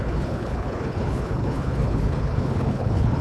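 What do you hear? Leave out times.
Wind buffeting a phone's microphone, a steady low rumble that grows louder, mixed with street traffic noise.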